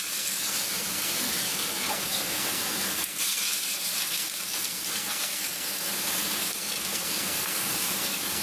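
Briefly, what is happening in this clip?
Torrential wind-driven rain of a severe storm, a dense steady hiss.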